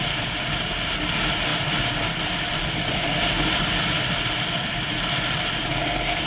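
Motorcycle engine running steadily while riding down the street, mixed with wind and road noise on the bike-mounted camera.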